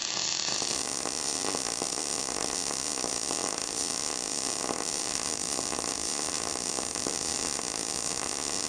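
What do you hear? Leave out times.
MIG/MAG welding arc on 3 mm steel sheet, run at low settings (62 A, 16.2 V, wire feed 4.0) in short-arc mode: a steady crackling buzz as a vertical-up weave bead is laid.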